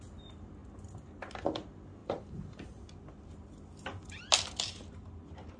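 Thin plastic bag crinkling in a few short crackles as a cat shifts around inside it.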